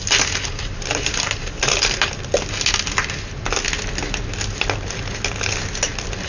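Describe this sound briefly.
Crunchy Nexo gym chalk blocks being crushed and crumbled in the hands: a dense run of sharp crunches and crackles.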